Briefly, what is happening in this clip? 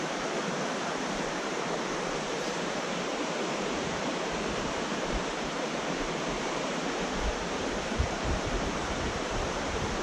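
Steady rush of a trout stream's flowing water.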